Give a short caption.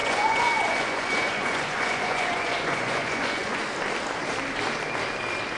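Audience applauding.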